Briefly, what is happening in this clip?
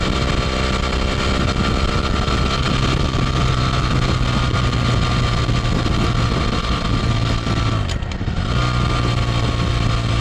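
BMW F800GT's 798 cc parallel-twin engine through an AC Schnitzer Stealth aftermarket silencer, heard onboard while riding.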